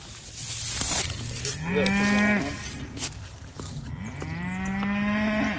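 Highland cattle mooing twice, each moo rising in pitch at the start and then held, the second longer.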